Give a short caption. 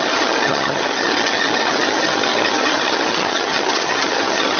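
Steady rushing hiss of the sprinkler jets on a pole-and-line skipjack tuna boat spraying water over the sea beside the hull, the spray used to keep the tuna school feeding at the surface, with scattered faint knocks.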